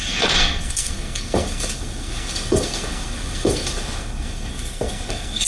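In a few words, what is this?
door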